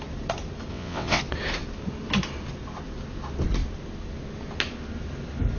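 Computer keyboard and mouse clicks: several separate, irregular taps spread over a few seconds, as keys and buttons are pressed to duplicate and move a layer.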